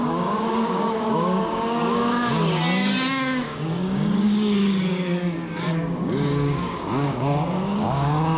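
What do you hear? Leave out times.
Several radio-controlled race cars lapping together, their motors whining over one another and repeatedly revving up and dropping back through the turns.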